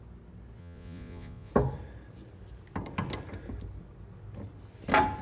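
A few sharp metallic clicks and clunks from a caliper piston tool and ratchet on a Honda rear brake caliper, as the piston is wound in clockwise to set its slot at 12 o'clock. The loudest click comes near the end, with a brief ring.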